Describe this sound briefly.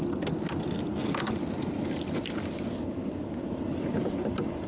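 Small boat engine running steadily, with scattered sharp clicks and knocks, about seven in all.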